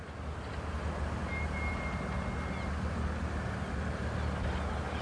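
A motor vehicle's engine running with a low, steady hum that grows gradually louder. A brief thin high-pitched tone sounds about one and a half seconds in.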